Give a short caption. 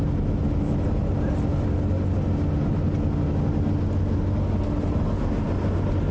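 Steady drone of a coach bus engine and road noise heard from inside the passenger cabin.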